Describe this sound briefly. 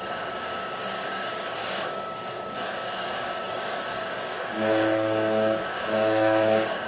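Metal lathe running with a steady hum and a thin constant whine.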